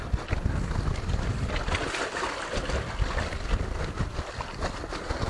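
Wind buffeting the microphone with an uneven low rumble, over the wash of the sea against the rocks.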